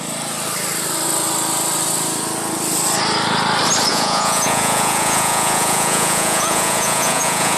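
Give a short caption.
John Deere riding lawn mower engine running steadily while it tows a rider on a rope. It grows fainter as the mower moves off.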